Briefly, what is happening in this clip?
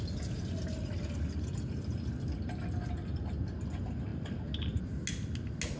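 Water dripping over a steady low rumble.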